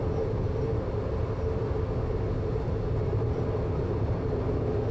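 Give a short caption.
Alstom LINT 41 H diesel multiple unit standing with its diesel engines idling.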